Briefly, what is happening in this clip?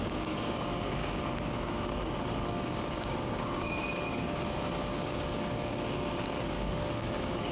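Hot forging press's hydraulic power unit running with a loud, steady mechanical drone made of several steady tones. Brief high whines come and go a few times, with faint scattered ticks.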